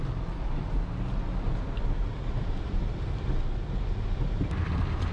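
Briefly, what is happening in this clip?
Car driving, heard from inside the cabin.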